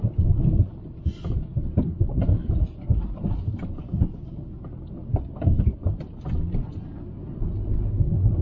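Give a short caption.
Jeep engine running at low speed off-road, with frequent irregular knocks and thumps as the vehicle works over rough ground.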